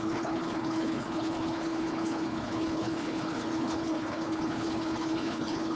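Bathtub faucet running water into a bucket: a steady fill, with one constant low tone through it.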